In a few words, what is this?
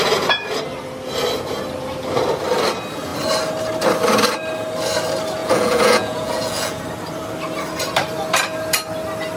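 drill press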